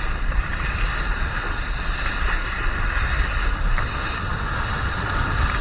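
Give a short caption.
Sailing dinghy under way in strong wind: steady wind rumble on the microphone over the rushing and splashing of water along the hull.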